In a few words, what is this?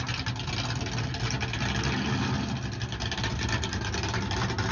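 car engine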